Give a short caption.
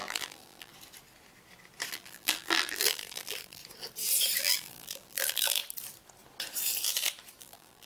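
Hands tearing open and picking at the inner seal of a plastic supplement bottle.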